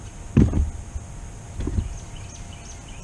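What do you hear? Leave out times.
A few short, low thumps against the kayak.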